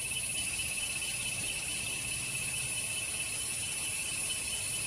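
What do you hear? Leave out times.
Rainforest insects calling in a steady, unbroken high-pitched drone, with a shrill tone and a higher hiss above it.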